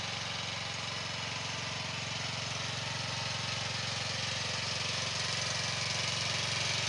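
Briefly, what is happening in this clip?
AGT Industrial H15 mini excavator's small engine idling steadily.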